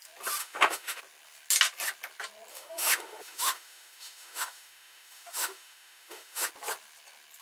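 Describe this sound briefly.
Rubbing and scraping of wood and hardware being handled on a workbench.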